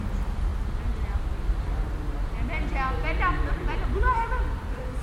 Stallschreiberstraße, Berlin Kreuzberg - building block, inner yard ambience
Stallschreiberstraße, Berlin Kreuzberg, yard between houses, some youngsters hanging around at the playground, cold autumn Sunday afternoon, 2nd pandemic lockdown in town
(Sony PCM D50, DPA4060)